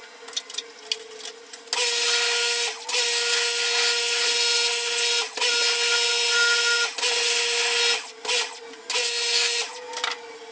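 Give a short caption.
Electric pressure washer running, a steady motor whine over the hiss of the water jet, stopping and starting again many times as the spray is worked.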